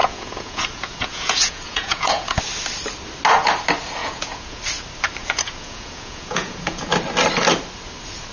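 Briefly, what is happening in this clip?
Small clicks and light plastic clatter as a cassette is handled at a Pioneer CT-939 cassette deck: the cassette door opening, a Maxell MX 90 cassette taken from its case and slid into the door holder.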